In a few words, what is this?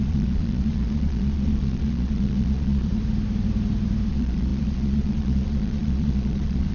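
air conditioner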